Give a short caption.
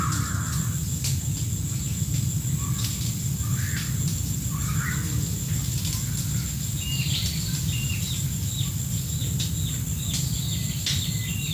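Swamp-edge ambience.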